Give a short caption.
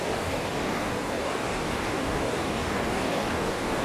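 Rough storm surf breaking on a beach and around the pilings of a pier: a steady, unbroken wash of crashing waves with no separate breaks standing out.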